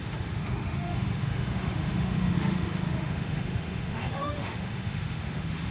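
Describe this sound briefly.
Street traffic ambience: a steady rumble of passing road vehicles.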